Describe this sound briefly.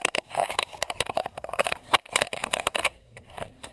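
Mountain bike rattling and clattering down a rough dirt trail, tyres crackling over dirt and leaves.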